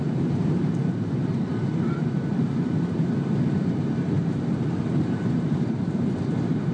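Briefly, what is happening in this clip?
A Boeing 737-800's CFM56-7B jet engines and rushing air heard from inside the cabin: a steady, loud low rumble as the airliner rolls fast along the runway, with a faint high whine held throughout.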